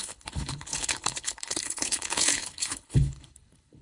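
Clear plastic bag crinkling and rustling as a Beyblade is worked out of it by hand, with many small clicks and two low handling thumps, about half a second and three seconds in. The rustling stops about three and a half seconds in, leaving only a few faint clicks.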